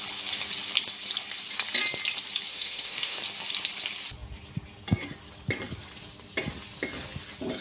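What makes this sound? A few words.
frying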